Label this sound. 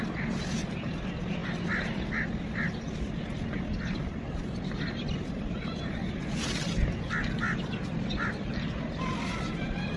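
bird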